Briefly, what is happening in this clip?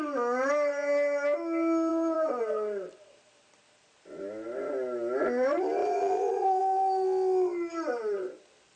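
Black Labrador howling: three long, wavering howls with short breaks between them.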